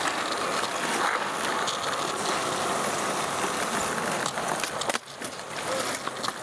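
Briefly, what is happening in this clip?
Skateboard wheels rolling over smooth pavement, with knocks from the board during tricks on a ledge.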